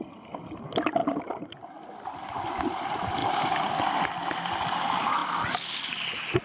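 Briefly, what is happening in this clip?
Swimming-pool water picked up by a GoPro underwater.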